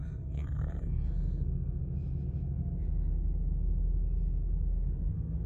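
Steady low road and engine rumble heard from inside a moving car's cabin, a little louder through the middle.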